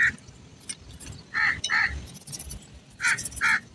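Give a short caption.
A bird calling in short repeated calls.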